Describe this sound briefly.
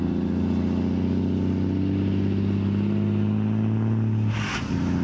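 Scania lorry's diesel engine running steadily as it drives along a dirt track.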